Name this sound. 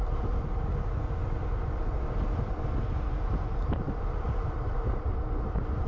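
electric motorbike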